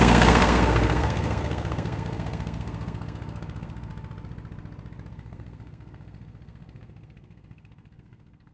Fellheim, Deutschland - Tractor Oldtimer Driveby
Driveby of a tractor
Germany, 18 August 2012, 16:00